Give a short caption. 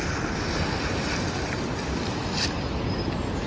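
Steady rushing road and wind noise from riding in a moving vehicle, with wind buffeting the microphone.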